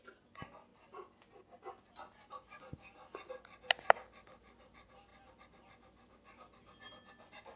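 Large dog panting faintly close up, with a couple of short sharp clicks about three and a half seconds in.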